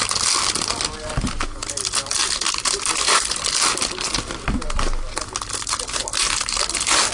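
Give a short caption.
Foil trading-card pack wrapper crinkling and crackling as it is torn open and handled, in many sharp crackles.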